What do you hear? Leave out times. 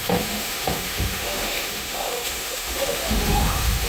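Diced onions sizzling in a hot metal pot while a silicone spatula stirs and scrapes them, lifting the browned chicken drippings off the bottom.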